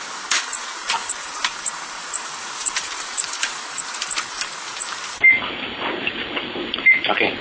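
Handheld barcode scanner beeping about twice a second as books are scanned one after another, with sharp clicks and knocks of books being handled against the shelf. Near the end come two lower single beeps.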